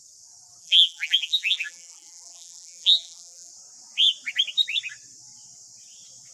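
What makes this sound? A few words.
bulbul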